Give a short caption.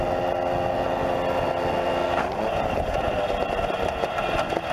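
Homebuilt coaxial helicopter's engine and rotors running on a tether with a steady pitched drone.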